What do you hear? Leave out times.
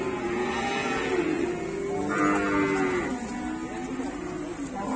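Several cattle mooing, their long calls overlapping.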